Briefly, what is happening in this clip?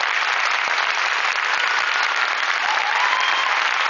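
Theatre audience applauding a cast's curtain call, a dense and steady clapping that keeps up without a break.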